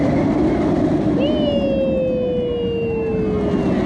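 A steel roller coaster train running along its track: a steady rushing rumble, with a long, slowly falling whine that sets in about one and a half seconds in and fades near the end.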